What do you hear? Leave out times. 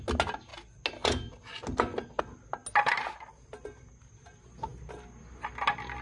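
Metal clicks and clinks of pliers against the brake shoes and spring of a Toyota Kijang rear drum brake as the lower return spring is unhooked: many sharp taps.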